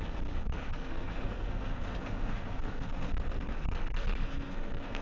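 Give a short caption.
Mercedes-Benz Citaro C2 Euro 6 city bus running, its diesel engine giving a heavy, steady rumble.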